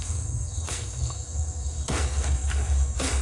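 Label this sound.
machete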